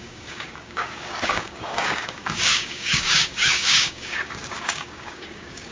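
Hands rubbing and sliding over a plastic-film-covered diamond painting canvas, making irregular rustling swishes that are loudest through the middle.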